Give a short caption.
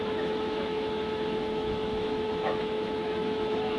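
Steady outdoor background noise with a constant high-pitched hum, and a few faint distant voices.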